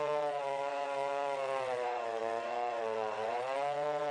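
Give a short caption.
Modified Stihl MS661 two-stroke chainsaw running at full throttle while ripping a slab lengthwise through a log in a chainsaw mill.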